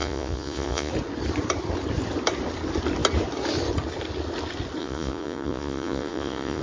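Riding a bicycle: a steady rumble and wind hiss with regular light clicks from the bike, about one every three-quarters of a second.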